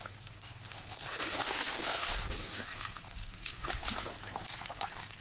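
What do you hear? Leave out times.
Water sloshing and splashing.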